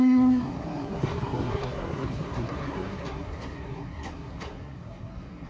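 1953 American-built diesel-electric locomotive's horn sounding one steady note that cuts off about half a second in, then the locomotive running past with a few sharp wheel clicks over the rails, fading away.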